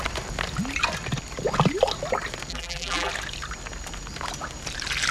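Bathwater scooped from a large metal pot and poured over a person, with splashing and trickling; a heavier pour swells near the end.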